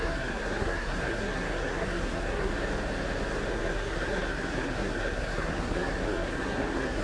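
Steady background hum and hiss with no events in it, unchanging throughout.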